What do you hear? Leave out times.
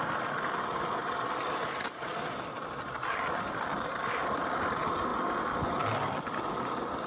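Skateboard wheels rolling over rough asphalt, a loud steady roar broken by a few sharp clacks from the board.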